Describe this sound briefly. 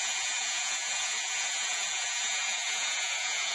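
Steady, loud hiss of released steam from a model train's sound system.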